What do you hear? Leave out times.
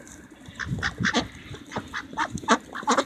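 Ducks and chickens feeding at a trough: bursts of quick pecking and dabbling clicks.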